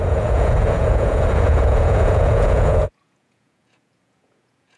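A loud rushing noise with a deep rumble swells slightly and cuts off abruptly about two and a half seconds in. Near silence follows, with a faint clock ticking about once a second.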